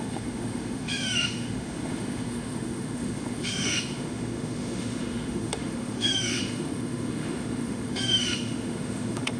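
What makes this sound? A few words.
bird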